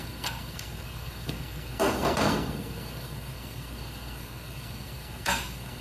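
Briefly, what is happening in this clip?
Sheet-metal plate being handled and test-fitted over the radiator support: a few light clicks and taps.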